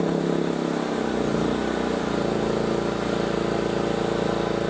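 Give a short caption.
Hyundai HY3200SEI inverter generator's 210cc four-stroke petrol engine catching on its electric key start and running.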